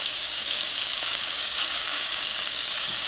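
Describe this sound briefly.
Meatballs sizzling steadily as they brown in fat in a stainless steel pan, with a few light clicks as a utensil turns them over.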